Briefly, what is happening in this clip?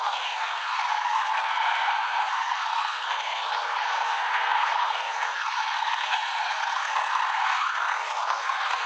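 Helicopter noise.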